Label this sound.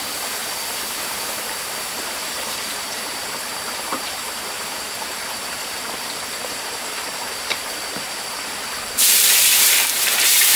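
sizzling oil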